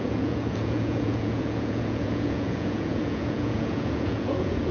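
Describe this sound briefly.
New York City L train subway car running, heard from inside the car: a steady rumble with a constant low hum.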